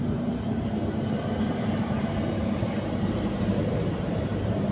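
Steady engine rumble with a low hum running under it, as from a passing motor.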